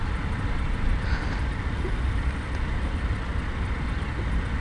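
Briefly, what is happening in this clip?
Wind buffeting the microphone in open air: a steady, uneven low rumble.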